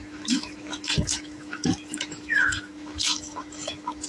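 Scattered soft clicks and smacks of people eating rice by hand from plates, with fingers working the food and mouths chewing, over a steady low hum.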